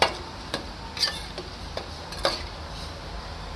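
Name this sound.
ladle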